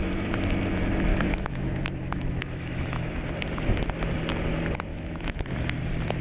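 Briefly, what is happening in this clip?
Bus engine running under way, heard from inside the cab, its low hum rising and falling in pitch as the revs change. Over it, a steady hiss with many small sharp clicks, as of rain hitting the windscreen.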